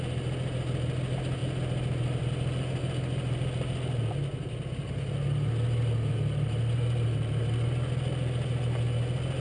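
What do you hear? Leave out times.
Jeep Cherokee XJ's engine running steadily as it crawls off-road, heard from under the chassis beside the front axle.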